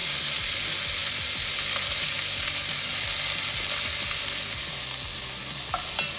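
Chopped vegetables sizzling in hot olive oil in a cast-iron casserole: a steady frying hiss.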